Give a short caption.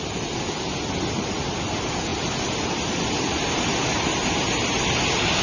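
Sea surf breaking and washing on the shore with wind across the microphone, a steady rushing that swells and eases a few times.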